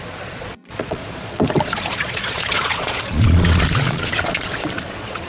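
Pond water sloshing and splashing around koi being netted in a mud-pond harvest, starting a little after a second in, with a heavy low thud about three seconds in as the loudest moment.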